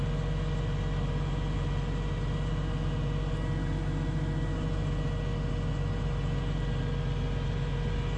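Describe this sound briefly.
Tow truck's engine idling steadily at close range: a constant low drone with steady higher tones over it.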